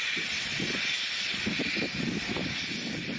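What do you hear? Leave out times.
LMS Coronation class steam locomotive 'Duchess of Sutherland' hissing steadily as steam blows from its open cylinder drain cocks while it moves slowly, with a low rumble and scattered clanks from the wheels and running gear.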